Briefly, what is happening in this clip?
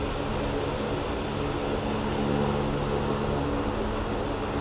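Steady hum of fan-driven machinery, with several held low tones under an even rushing noise.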